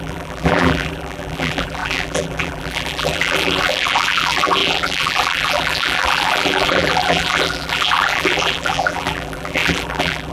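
A sharp knock about half a second in, then water splashing and running into a cooking pot on the stove for several seconds, as the pot is filled to boil the vegetables, with small clinks of the pot.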